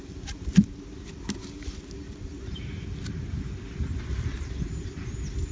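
Handling of thin wooden sticks being set into soil: one sharp knock about a second in, then a few lighter clicks. From about four seconds in, a high chirping repeats several times a second.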